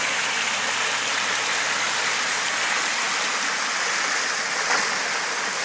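A shallow stream rushing over a rocky riffle, a steady hiss of running water, with one brief click about five seconds in.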